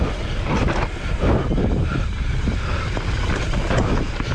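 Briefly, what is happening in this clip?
Wind buffeting the microphone over the rumble of a mountain bike's tyres on a rough trail, with frequent knocks and rattles from the bike.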